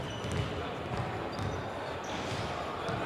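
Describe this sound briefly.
Basketballs bouncing on a hard court, several at once in an irregular patter, with short high squeaks and a murmur of voices in the hall.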